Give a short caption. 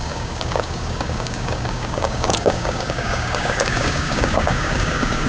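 Land Rover Defender 110 crawling past over a loose stony track: a steady low engine rumble with stones cracking and popping under the tyres.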